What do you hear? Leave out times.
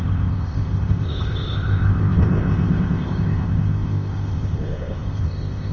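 Slow-moving dense road traffic heard from a scooter: a steady low rumble of engines and road noise.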